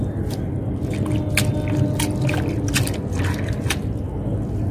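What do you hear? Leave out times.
Hands washing leafy greens in a pan of water: the water swishes, and drips and small splashes come at scattered moments as handfuls of wet leaves are lifted out.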